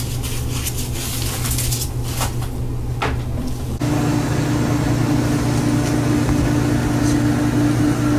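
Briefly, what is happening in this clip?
Light handling clicks and rustles over a low room hum.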